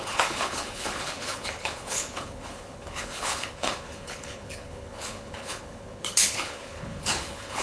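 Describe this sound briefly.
Newspaper wrapping paper crinkling and rustling in irregular bursts as the bouquet's base is handled and tied with string.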